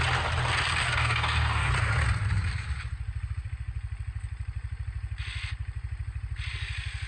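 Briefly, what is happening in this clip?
1997 Polaris Sportsman 500 ATV's single-cylinder engine running as it plows wet, heavy snow.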